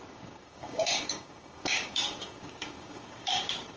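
About five sharp clicks and knocks from a jar of minced garlic being opened, its screw lid twisted off and set down on the table.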